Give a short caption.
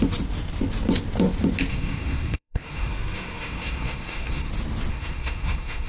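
Stiff paintbrush dry brushing over the sculpted fur of a 3D-printed statue.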